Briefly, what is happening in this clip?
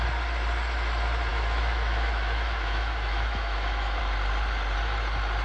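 Case JX100 MaxPro tractor's diesel engine running steadily while it pulls a field roller across tilled soil.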